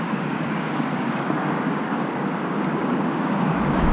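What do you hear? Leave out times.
Fast-flowing river water rushing steadily, heard through a GoPro microphone.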